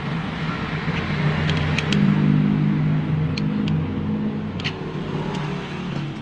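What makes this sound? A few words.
vehicle engine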